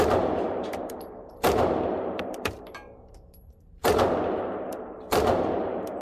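Four pistol shots from a Sig Sauer P320, fired one at a time about one to two seconds apart, each with a long echo off the walls of the indoor range.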